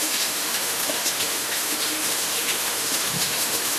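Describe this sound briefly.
Heavy rain falling steadily on wet paving stones and a pool's surface: a dense, even hiss with many sharp individual drop hits.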